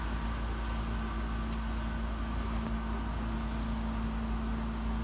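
A steady low mechanical hum with a faint constant tone, like a running machine or fan, unchanging throughout; no distinct tool clicks stand out.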